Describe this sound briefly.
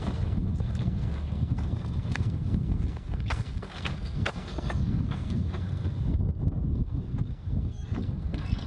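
Wind buffeting the microphone outdoors: a loud, uneven low rumble, with occasional faint clicks and scrapes over it.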